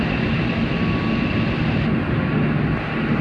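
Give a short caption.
NSW 44 class diesel locomotive with its ALCO 251 V12 engine idling at a standstill: a steady engine hum that holds level throughout, with a faint higher steady tone over it.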